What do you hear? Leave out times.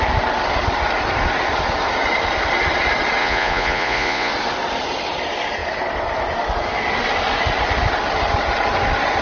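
Electric motor and gearbox of a 1/10-scale RC crawler truck whining steadily as it drives, the pitch drifting a little with throttle.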